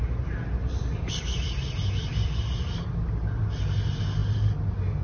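Night insects buzzing in bursts of one to two seconds that start and stop sharply, over a steady low hum.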